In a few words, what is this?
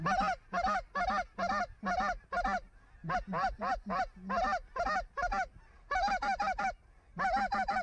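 goose call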